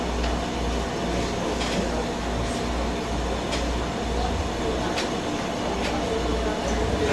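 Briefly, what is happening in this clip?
Indistinct murmur of people talking in a room over a steady low rumble, with a few faint clicks and knocks.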